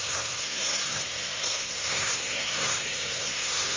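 Corded angle grinder running against cedar, grinding and sanding the carved wood. A steady whine whose pitch dips and rises slightly as the disc bears into the wood.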